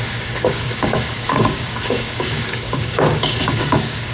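Wooden spatula stirring oxtail and vegetables in a nonstick pot, with irregular scrapes and knocks against the pot, the sharpest about three seconds in. A light sizzle from the pot underneath.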